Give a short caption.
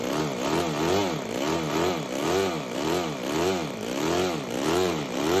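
Toyan Otto FS-L200 two-cylinder four-stroke nitro model engine idling.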